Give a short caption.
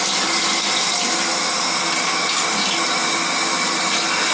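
Steady rush of running water, with a few sharp clicks scattered through it.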